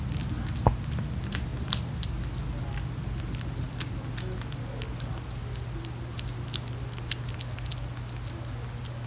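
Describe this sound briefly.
A kitten chewing wet cat food from a bowl: faint, irregular small wet clicks.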